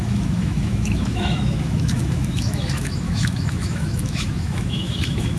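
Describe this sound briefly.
A puppy eating boiled rice from a stainless steel bowl, with small wet chewing and smacking clicks as it mouths the food against the bowl, over a steady low rumble. A few short high chirps sound in the background.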